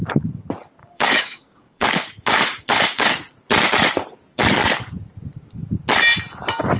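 Pistol-caliber carbine fired in a stage run: about ten sharp shots starting about a second in, many in quick pairs, the last one near the end.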